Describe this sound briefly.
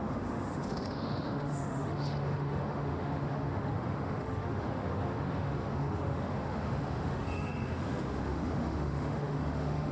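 A motor vehicle's engine running steadily under loud road noise.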